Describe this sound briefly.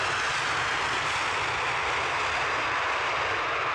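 Boeing 767-300ER's twin jet engines on landing.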